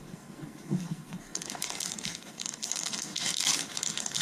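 Foil wrapper of a Panini Prizm Draft Picks trading-card pack crinkling and crackling as it is handled and torn open, starting about one and a half seconds in and loudest toward the end.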